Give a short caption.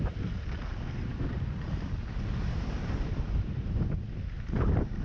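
Wind buffeting the microphone while skiing downhill, a steady low rumble.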